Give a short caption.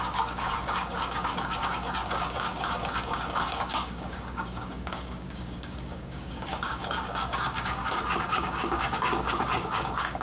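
Cocoa powder and vinegar being stirred briskly with a metal utensil in a small cup: a faint, fast scraping rattle.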